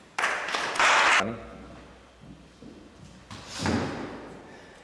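Thuds of performers' bodies and feet hitting the studio floor in a stage-combat routine, echoing in the bare room: a loud burst around the first second and another near four seconds.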